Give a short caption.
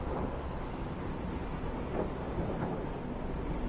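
Volvo ECR235E excavator running steadily under working load, digging and loading dirt and rocks into a Volvo A30G articulated dump truck. A few louder, noisier stretches rise over the steady engine drone.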